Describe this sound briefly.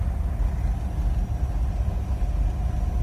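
Cab interior of a 1987 Isuzu Pup pickup on the move: the gasoline engine and road make a steady low rumble.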